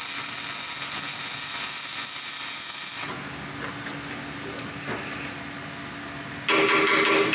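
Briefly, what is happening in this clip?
Shop power-tool work on sheet metal.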